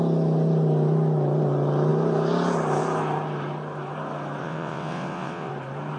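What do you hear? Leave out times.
Dodge Ram pickup's 8.0-litre V10 engine pulling under throttle as the truck comes on.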